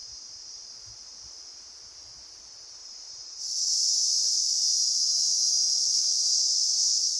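A high-pitched, steady insect buzz of a forest chorus, much louder from about three and a half seconds in and dropping back abruptly about four seconds later.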